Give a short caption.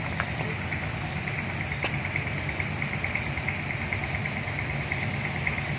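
Insects chirring in a steady, unbroken high-pitched trill, over a steady low hum.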